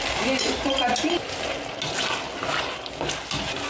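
Frozen peas dropping into a hot stainless-steel pan of onion-tomato masala and sizzling, while a spatula stirs them with scraping clicks against the pan.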